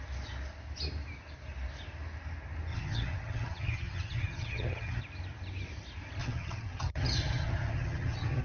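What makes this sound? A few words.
cat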